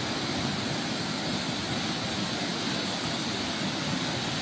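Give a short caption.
Muddy floodwater of a swollen river rushing past, a steady, even noise.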